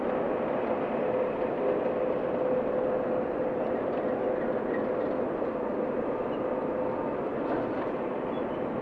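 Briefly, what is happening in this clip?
Class 08 diesel shunter's English Electric six-cylinder engine running as it slowly moves a rake of loaded coal wagons, with a steady hum throughout.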